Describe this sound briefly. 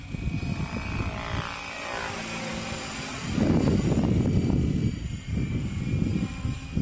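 Radio-controlled Hirobo Sceadu model helicopter in a Bell 222 scale fuselage flying at high rotor head speed, with a steady rotor chop and whine. It grows louder as it passes close and fades as it flies off, and the pitch sweeps down as it goes by.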